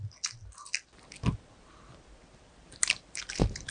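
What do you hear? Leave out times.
Pomeranian dog chewing and crunching a homemade waffle treat: many quick bites, crunches and wet smacking clicks, with short pauses between mouthfuls.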